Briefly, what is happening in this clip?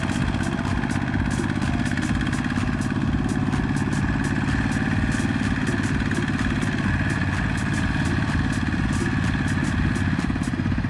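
Single-cylinder diesel engine of a Kubota ZT120 two-wheel walking tractor running steadily with a rapid, even beat while it pulls a loaded trailer.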